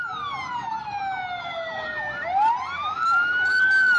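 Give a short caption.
Fire engine sirens.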